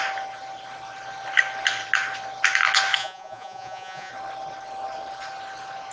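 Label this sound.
makeup handling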